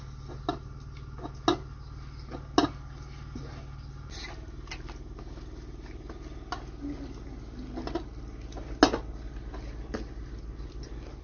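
Hands kneading wet bread dough in a large metal pot: soft squishing with irregular sharp knocks and taps as the dough and hands strike the pot, the loudest about eight and a half seconds in. A steady low hum sits underneath.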